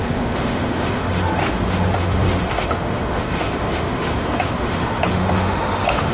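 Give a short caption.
Scattered light clicks and taps of parts and fasteners being handled and fitted by gloved hands during reassembly under a car's engine, with a faint low hum that comes and goes.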